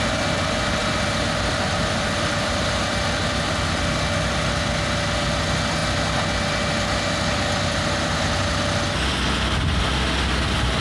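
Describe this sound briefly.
Parked fire engines idling.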